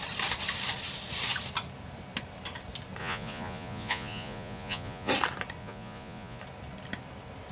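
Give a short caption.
Scattered small clicks and knocks of objects being handled.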